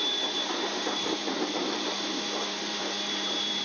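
Pressure washer running with a steady high motor whine while its jet sprays water onto a plastic engine cover.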